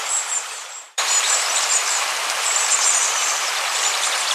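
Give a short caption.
Steady rush of flowing water with birds chirping now and then, a nature ambience bed.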